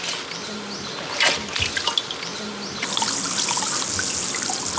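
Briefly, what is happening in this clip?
Wet sand being stirred and rinsed by hand in water in a large aluminium pot: faint sloshing with a couple of sharp knocks.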